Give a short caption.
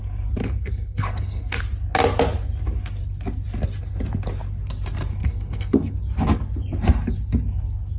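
Irregular plastic clicks and knocks as a clear plastic toy jar of Squigz suction-cup pieces is handled and turned over, with its tight lid being worked at.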